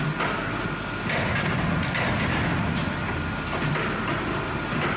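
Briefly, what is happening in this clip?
Automatic PET bottle blow-moulding machine and leak-tester line running: a steady machine din with a thin steady whine, broken by frequent clicks and clacks of its moving parts.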